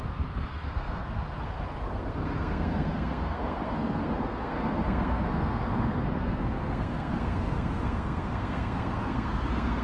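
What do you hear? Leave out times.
Road traffic.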